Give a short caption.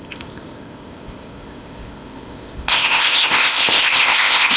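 Hand pepper mill grinding peppercorns.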